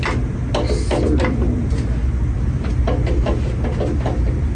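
Light metal clinks and taps of parts being handled and fitted on a bare engine block, in a few short clusters, over a steady low hum.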